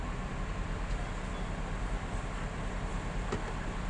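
Steady low drone inside a parked air-conditioned coach's cabin, from its idling engine and air conditioning, with one faint knock about three and a half seconds in.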